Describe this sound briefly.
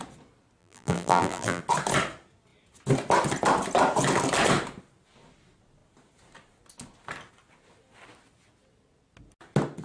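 Plastic Speed Stacks sport-stacking cups clattering on a stacking mat as they are stacked up and down at speed.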